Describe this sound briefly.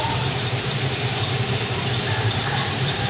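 Gas stove burner flame hissing steadily under eggplants charring on a wire rack, with a low hum beneath the hiss.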